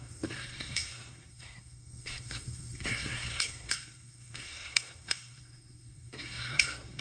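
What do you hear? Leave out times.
Manual caulking gun being squeezed over and over as it pushes construction adhesive out of the tube.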